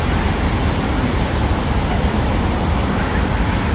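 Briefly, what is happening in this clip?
Steady road traffic noise: a constant, even hum of passing vehicles with no single car standing out.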